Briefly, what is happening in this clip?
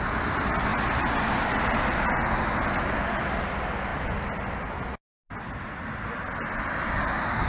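Buses and road traffic going by.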